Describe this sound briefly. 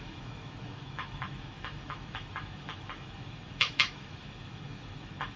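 Remote control buttons clicking as a menu is navigated: a string of light ticks.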